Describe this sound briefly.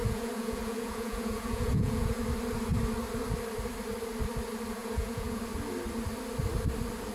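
A honey bee swarm buzzing as one dense, steady hum, with occasional low thumps underneath.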